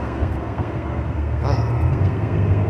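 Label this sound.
rumble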